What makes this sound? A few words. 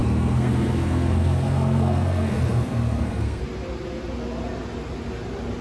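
car engine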